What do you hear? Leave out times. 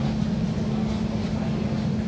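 A steady low machine hum with a constant tone, and a cat crunching dry kibble in faint, irregular clicks over it.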